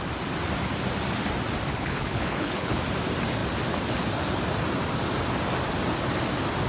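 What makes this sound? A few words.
river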